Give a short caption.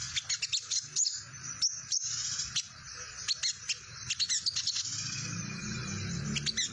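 Olive-backed sunbird giving a rapid, continuous high-pitched chattering 'ngriwik' call, the agitated call used as a lure to make other sunbirds answer.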